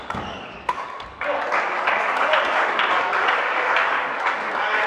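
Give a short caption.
Badminton rally on a sports-hall court: sharp racket hits on the shuttlecock and short shoe squeaks.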